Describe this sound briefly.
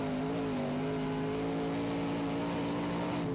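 Super stock dirt-track race car's engine heard from inside the cockpit at racing speed. It holds high revs.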